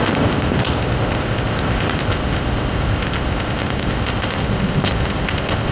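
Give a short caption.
Small wood fire in a twig stove crackling, with irregular sharp pops and snaps over a low steady hiss.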